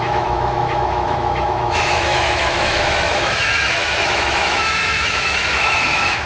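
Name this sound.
RC toy vehicle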